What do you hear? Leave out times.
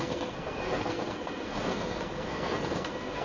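A long string of empty covered grain hopper cars rolling past at close range: a steady rumble with rhythmic wheel clatter over the rail joints.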